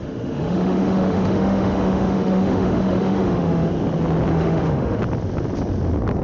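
Radio-controlled model airplane's motor and propeller running in flight, heard from a phone carried on the plane, with heavy wind rush over the microphone. A steady hum comes in about half a second in, drops slightly in pitch and fades out around four and a half seconds in.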